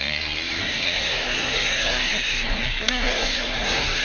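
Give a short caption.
Dirt bike engine revving up and down over and over as it accelerates and shifts, heard from the rider's helmet camera with a steady rush of wind on the microphone.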